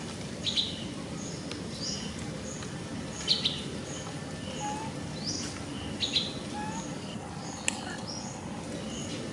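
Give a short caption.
Birds chirping.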